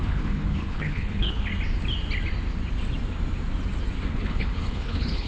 金峰鄉介達國小, 台東縣 - birds sound
birds sound, Sports field in school
Jinfeng Township, 東64鄉道, 14 March 2018, ~15:00